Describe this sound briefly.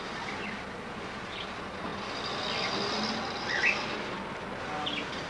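Caged parakeets chirping.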